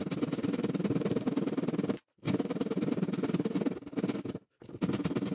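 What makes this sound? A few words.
rasp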